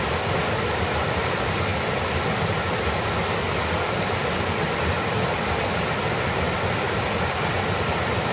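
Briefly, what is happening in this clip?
Spring-fed stream rushing over rocks in a shallow cascade: a steady, even rush of white water.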